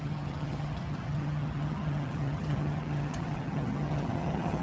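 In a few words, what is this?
motor hum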